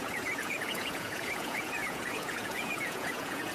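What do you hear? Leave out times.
A waterfall rushing steadily.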